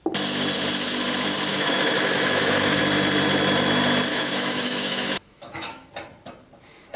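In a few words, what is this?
power tool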